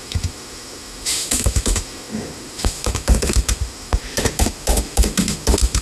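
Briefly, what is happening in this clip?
Computer keyboard typing in irregular bursts of keystrokes, with short pauses between groups of keys.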